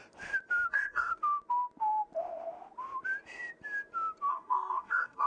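A person whistling a tune into a handheld UHF radio's microphone. It is a single pure note that steps down in pitch and then back up. The whistle drives the FM deviation to its widest for a modulation-width test. Sharp pulses come with it about four times a second.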